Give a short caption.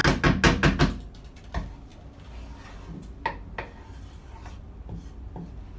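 Slotted wooden spatula scraping and tapping irregularly around a nonstick frying pan as olive-oil spread melts in it with a faint sizzle.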